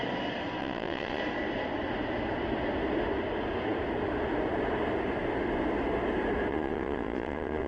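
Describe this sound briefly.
Boeing 747-400 freighter's four jet engines at takeoff thrust during the takeoff run: a loud, steady roar with faint tones that slowly drift in pitch.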